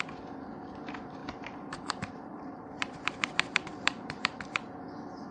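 Computer keyboard keys clicking as text is edited: scattered single keystrokes, then a quick run of about a dozen presses between two and a half and four and a half seconds in, over a faint steady hum.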